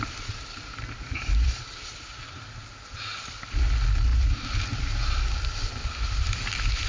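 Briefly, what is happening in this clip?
Skis sliding and scraping over packed, chopped-up snow on a downhill run, the hiss of the edges swelling with each turn, over a steady rumble of wind on the microphone.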